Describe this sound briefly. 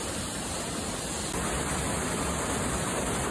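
Whitewater rushing through a narrow gorge, recorded on a phone.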